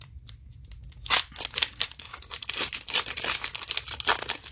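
A foil Pokémon booster-pack wrapper being torn open by hand. After a quiet first second with a few faint clicks, a sharp rip starts, then about three seconds of dense crinkling and crackling of the foil.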